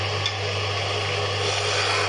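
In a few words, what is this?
wood lathe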